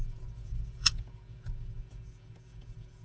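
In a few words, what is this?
computer mouse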